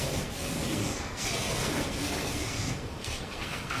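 Felt-tip marker drawn along a straightedge on kraft paper, a dry rubbing scratch in long strokes with brief breaks.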